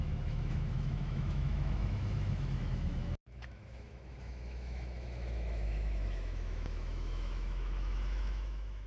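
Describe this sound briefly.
Steady, loud low rumble of a vehicle on the move, in several short clips joined together.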